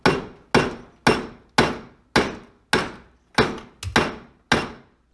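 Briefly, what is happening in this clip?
A hammer driving a steel punch against the punch lock on the gland of a skid steer's hydraulic cylinder clamped in a vise.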